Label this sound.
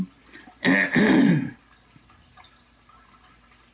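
human voice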